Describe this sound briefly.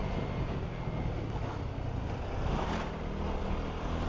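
Motorcycle engine running under way with wind rushing over the rider's camera microphone. The engine note holds steady early on.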